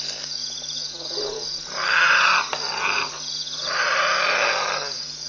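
Two harsh, rough-edged wild animal calls, each lasting about a second, one about one and a half seconds in and one about three and a half seconds in, over steady night insect chirping.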